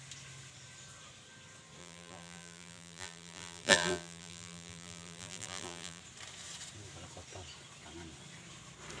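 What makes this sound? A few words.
knocks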